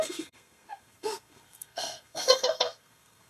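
Girls laughing in short breathy bursts, the strongest a quick run of pulsed laughs about two and a half seconds in.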